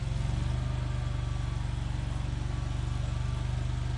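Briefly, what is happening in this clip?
AGT CRT23 mini skid steer's engine running steadily under load while the tracked loader drives and lifts a bucket of dirt.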